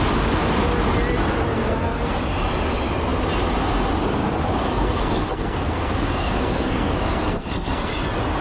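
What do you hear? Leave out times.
Empty autorack freight cars passing close at about 49 mph: a steady loud rumble of steel wheels on rail, with intermittent high wheel squeals.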